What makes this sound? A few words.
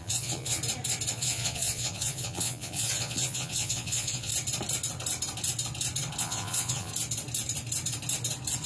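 computer mouse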